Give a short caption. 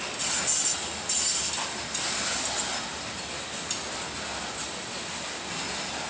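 Freight train of coal hopper cars rolling past at close range: a steady rumble of steel wheels on rail.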